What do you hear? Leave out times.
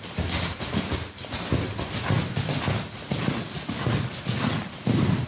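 Hoofbeats of a ridden Paint cross gelding on the soft dirt footing of an indoor arena.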